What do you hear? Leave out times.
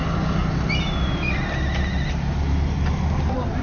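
Outdoor road ambience.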